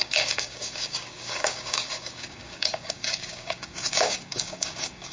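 Orange craft paper wrapped around a cardboard toilet-paper tube being folded and tucked in by hand: scattered short, crisp paper crackles and taps, the loudest a little past halfway.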